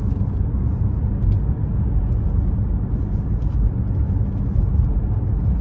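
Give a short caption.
Steady low road and engine rumble inside a moving car's cabin at highway speed.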